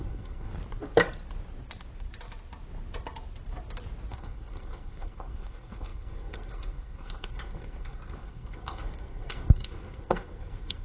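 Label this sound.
screws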